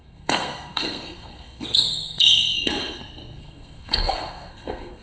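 Badminton doubles rally: a string of sharp racket-on-shuttlecock hits and quick footfalls, echoing in a large hall, the loudest a little under two and a half seconds in. Short high squeaks, typical of court shoes on the floor, come between the hits.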